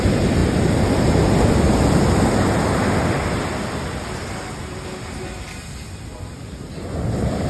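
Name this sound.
ocean waves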